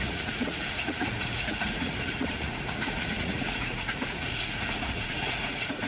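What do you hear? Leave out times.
Passenger train coach running fast on jointed track, heard at the coach window: a steady rush of running noise, with the wheels clicking sharply and irregularly over the rail joints.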